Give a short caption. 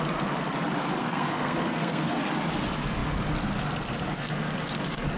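Steady splashing of a thin stream of hot spring water falling onto a perforated metal grate, mixed with falling rain.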